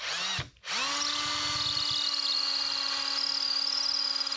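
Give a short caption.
Cordless drill turning a long 3/16-inch pilot bit, boring down through the floor framing toward the crawl space.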